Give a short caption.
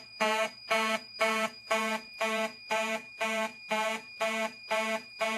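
A Simplex pull station clicks as it is pulled.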